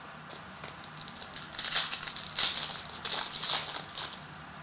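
Foil wrapper of a hockey card pack crinkling and tearing as it is ripped open by hand, in a run of crackles that starts about two seconds in and dies away about four seconds in.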